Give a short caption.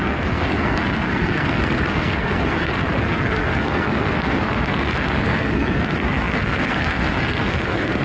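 Steady rush of wind buffeting a phone's microphone while riding an electric scooter along a road.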